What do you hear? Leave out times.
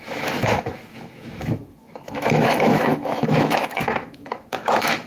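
Handling noise from a phone's microphone: irregular rustling and knocking bursts with a few sharp clicks, as the phone is adjusted.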